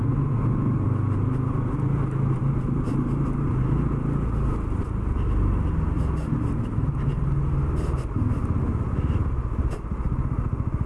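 TVS Ronin 225 motorcycle's single-cylinder engine running steadily under way, with road and wind noise.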